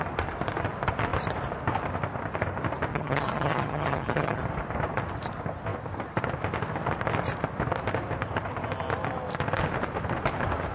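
Fireworks display in a dense barrage: many bangs and crackles overlapping in rapid succession, without a pause.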